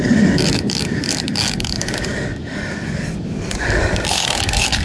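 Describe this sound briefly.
A large spinning fishing reel being cranked hard against a heavy fish on the line: irregular mechanical scraping and grinding from the reel, in uneven strokes.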